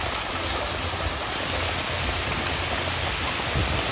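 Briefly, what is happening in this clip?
Shallow sea surf washing over a sandy shore, with feet splashing through the water and wind rumbling on the microphone.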